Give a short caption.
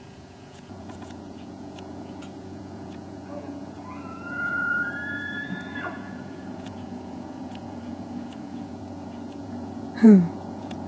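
A bull elk bugling in the distance.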